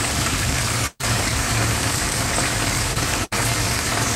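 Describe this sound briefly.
Whole butterflied chicken deep-frying in hot oil in a pan, a steady dense sizzle and crackle of bubbling oil.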